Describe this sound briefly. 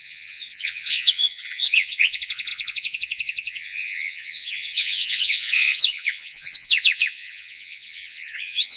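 Songbirds singing: a dense, continuous chorus of quick chirps, trills and short whistles from several birds overlapping.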